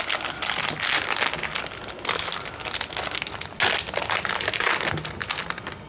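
Yu-Gi-Oh Turbo Pack booster-pack wrapper crinkling and crackling in the hands as it is opened, in irregular bursts. It fades out near the end.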